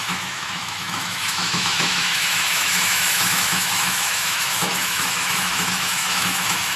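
Beef slices sizzling faintly in hot lard in a frying pan, the sizzle growing a little fuller about one and a half seconds in as more slices go in. A short knock near the end.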